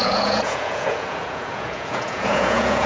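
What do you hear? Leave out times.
Diesel engine of a 6x6 trial truck revving in repeated surges as it drives through mud, with a high whistle that rises and falls with the revs.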